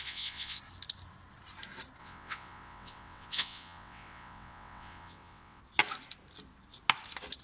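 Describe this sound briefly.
Plastic wiring connector and harness clips of a crankshaft position sensor being handled.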